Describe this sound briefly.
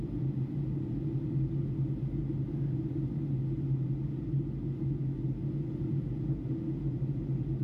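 Steady low drone of engine and airflow noise heard inside the cabin of a Boeing 757-300 airliner in flight.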